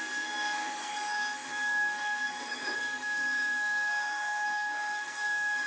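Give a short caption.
CNC router spindle whining steadily as its cutter carves grooves into a wooden panel, with a hiss of cutting noise over the whine.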